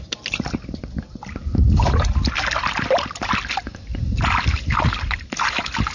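Splashing and sloshing in shallow water and wet mud, in irregular bursts with scattered short clicks, the biggest splash about one and a half seconds in: someone groping through the muddy lake bottom for clams.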